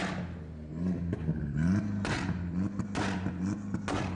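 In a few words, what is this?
car exhaust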